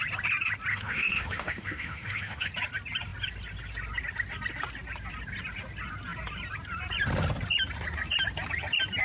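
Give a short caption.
A flock of quail chicks about a month old, peeping continuously in many rapid, high chirps.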